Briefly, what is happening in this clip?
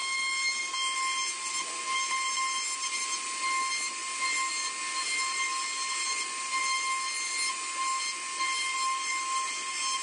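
CNC router spindle running with a steady high-pitched whine while its bit carves a relief pattern into a hardwood panel, with an even hiss of cutting over it.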